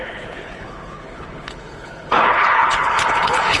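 A hushed speed-skating arena, then a starting pistol shot about two seconds in, followed at once by loud, steady crowd cheering with scattered sharp clicks.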